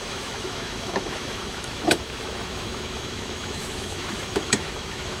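Small tour boat moving up a river channel: steady rush of water along the hull with a low steady motor hum, broken by a few sharp knocks, the loudest about halfway through and a quick pair near the end.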